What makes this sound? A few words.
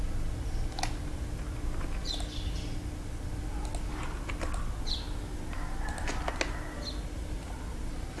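keyboard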